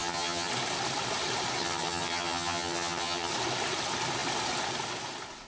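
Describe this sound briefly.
A small mountain trickle of water running down over rocks.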